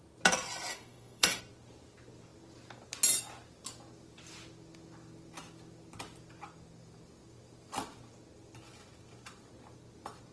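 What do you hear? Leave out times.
Kitchen utensils and cookware clattering.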